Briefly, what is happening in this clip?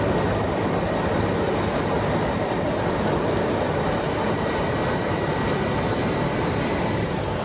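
Angle grinder with a thin metal-cutting disc running steadily with a constant whine as it plunge-cuts through a sheet-metal wall.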